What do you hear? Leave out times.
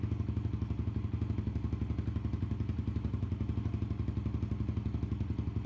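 Cold 2019 Yamaha TT-R 110's single-cylinder four-stroke, fitted with an FMF PowerCore 4 exhaust, idling high and even on choke.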